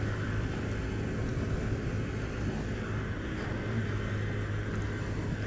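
Honda CB300 motorcycle's single-cylinder engine running steadily at cruising speed, with steady wind and road noise over the microphone.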